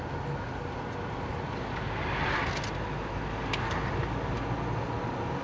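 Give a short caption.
Car driving, heard from inside the cabin: a steady low engine and tyre rumble.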